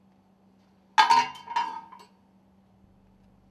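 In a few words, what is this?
metal parts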